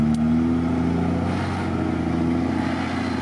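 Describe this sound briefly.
IFA W50 off-road truck's engine working hard in a deep mud and water crossing.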